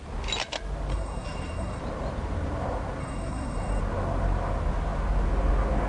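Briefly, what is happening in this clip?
Xena disc-lock alarm being clipped onto a motorcycle's front brake disc. A handful of sharp clicks and knocks come over a low rumble.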